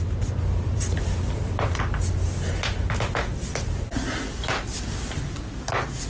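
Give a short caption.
Human joints cracking: knuckles and fingers pulled and pressed to pop them, and a neck twisted by hand to crack it. A series of irregular, sharp pops.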